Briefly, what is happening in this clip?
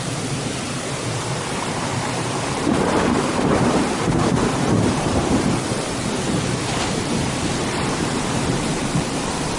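Steady rain with a thunderstorm.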